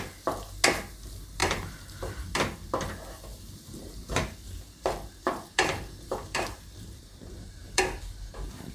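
Spatula scraping and turning a thick, oily masala paste in a kadai, in irregular strokes about one or two a second, over a faint sizzle.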